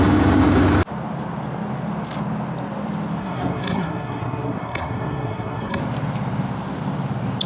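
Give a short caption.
The Grumman Goose's twin Pratt & Whitney R-985 Wasp Junior radial engines running as the amphibian comes in low to land.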